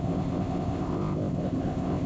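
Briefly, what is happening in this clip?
Sport motorcycle engine running while riding at about 50 km/h, its pitch dipping and climbing several times with the throttle, over steady road and wind rumble.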